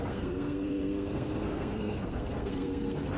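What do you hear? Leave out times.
Dirt bike engine running and revving as the bike rides up a dirt trail, its pitch rising and falling with the throttle.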